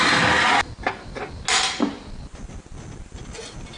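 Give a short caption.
A 1930s Kitway kitchen scale's metal case and mechanism being handled and taken apart.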